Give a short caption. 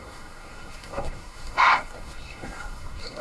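Four-week-old Great Pyrenees puppy crying out as it is lifted.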